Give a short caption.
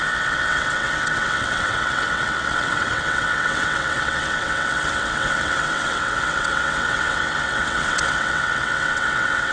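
Yamaha Y15ZR's 150 cc single-cylinder four-stroke engine at full throttle.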